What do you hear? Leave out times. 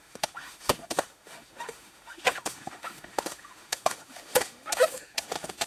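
A cleaver chopping into the husk of a young green coconut on a round wooden chopping block: a dozen or more sharp strikes at an uneven pace.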